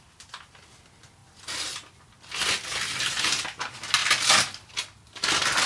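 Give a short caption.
Paper backing being peeled off a self-adhesive insulation sheet.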